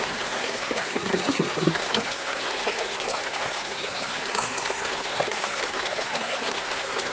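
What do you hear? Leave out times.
River water running steadily over rocks, an even rushing flow.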